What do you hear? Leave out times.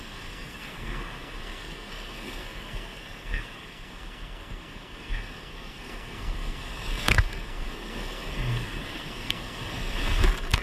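Rushing whitewater of a Class IV rapid all around a kayak, with water splashing onto the camera housing.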